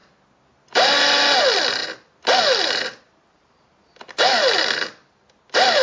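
Xiaomi Mijia electric screwdriver run without a load in six short bursts while held against a wooden tabletop. The table carries the gearbox's churning noise, which sits over a motor whine that peaks and falls away as the motor coasts down after each burst. One burst, just before one and a half seconds in, is held for about a second at a steady pitch.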